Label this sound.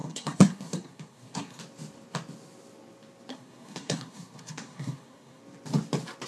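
taps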